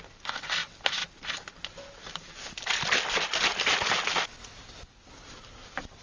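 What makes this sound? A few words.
plastic bottle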